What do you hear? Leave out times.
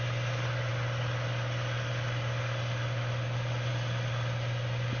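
Heavy diesel engine running at a steady speed: a constant low hum with an even mechanical whir above it that holds level throughout.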